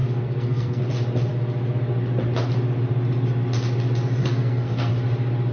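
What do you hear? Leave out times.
1991 Jeep YJ driving at a steady speed: a constant low drone of engine and drivetrain, with faint scattered ticks and rattles.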